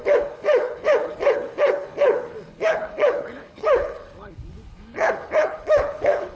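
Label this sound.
dog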